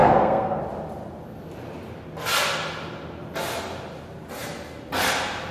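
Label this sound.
knock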